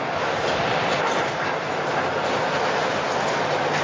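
Caterpillar 352 tracked excavator with its Cat C13 diesel running, and the steady clanking clatter of its steel tracks and undercarriage as it moves. A few sharper metallic clinks come about a second in and near the end.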